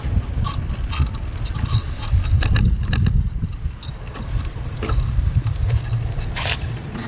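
Wind rumbling on the microphone of a bicycle rider's action camera while riding, with scattered clicks and rattles from the bicycle over brick paving. The rumble is loudest about three seconds in.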